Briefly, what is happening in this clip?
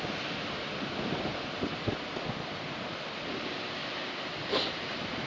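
Steady outdoor background noise, an even hiss with a few faint knocks and clicks scattered through it.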